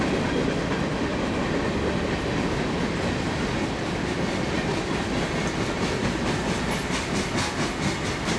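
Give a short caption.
Long freight train of covered hoppers and tank cars rolling past with a steady rumble, its steel wheels clicking over the rail joints.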